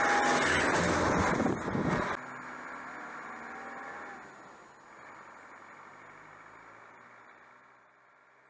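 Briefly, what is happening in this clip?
Land Rover Defender driving past on a gravel road.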